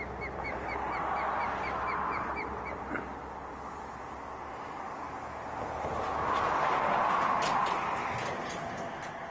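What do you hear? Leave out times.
Road traffic passing over a bridge: three vehicles go by in turn, each swelling up and fading away.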